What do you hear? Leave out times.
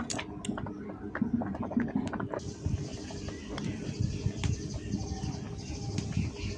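A metal ladle clicks and scrapes against a metal kadai as boiled masoor dal is mashed.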